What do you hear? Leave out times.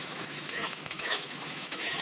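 Chopped onion and freshly added chopped garlic sizzling in hot oil in a pan.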